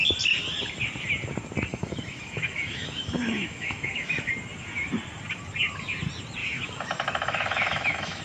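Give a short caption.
Songbirds chirping and calling over and over, with short sharp chirps and quick rising and falling notes, over a thin steady high whine.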